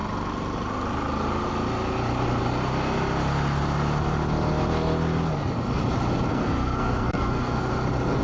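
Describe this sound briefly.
Motorcycle engine running as the bike is ridden at low speed, its pitch stepping up and down a few times with throttle and gear changes.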